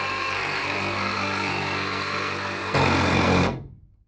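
Power tool running steadily while cutting the van's sheet-metal body at the window opening, louder for its last second before it cuts off suddenly.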